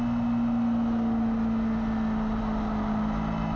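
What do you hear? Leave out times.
Suzuki SV motorcycle's V-twin engine pulling hard under load.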